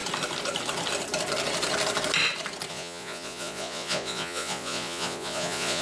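Wire balloon whisk beating thick chocolate brownie batter in a glass bowl: a fast, even ticking of the whisk wires against the glass, with one sharper knock about two seconds in.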